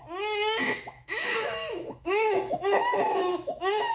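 A baby crying hard, a string of short rising-and-falling wails, loud, heard as a recording played as background noise and picked up through a headset microphone.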